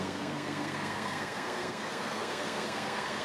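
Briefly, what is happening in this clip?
Vintage Scania-Vabis bonneted trucks' diesel engines running as the trucks drive past one after another.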